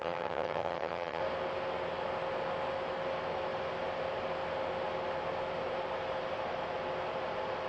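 Steady road and engine noise of a moving vehicle heard from inside the cabin, with a steady whine running through it.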